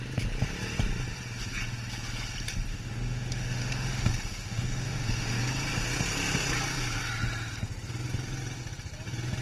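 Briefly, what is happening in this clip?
Honda ATV engine running at low speed as the four-wheeler wades through muddy water.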